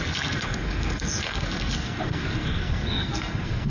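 A few light splashes and drips of kayak paddles working in calm lake water, over a low steady rumble of wind on the microphone.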